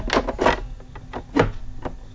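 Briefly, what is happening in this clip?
Orbitouch keyless keyboard being typed on.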